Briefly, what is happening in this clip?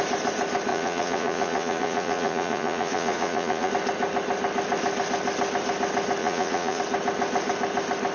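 Miniature model diesel engine running steadily, belt-driving a small model thresher.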